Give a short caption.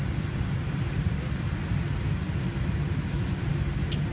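Cabin noise inside an Airbus A380 moving along the runway: a steady low rumble from its engines and rolling wheels.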